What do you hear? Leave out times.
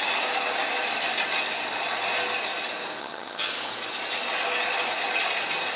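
Large spoked wheel spinning on the support rollers of a Schenck balancing machine: a steady mechanical whir with several whining tones.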